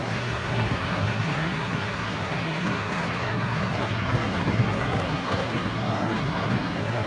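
OO gauge model trains running on DC track with no sound fitted: a steady whirr of the locomotive motors with the hiss and rumble of wheels rolling on the rails.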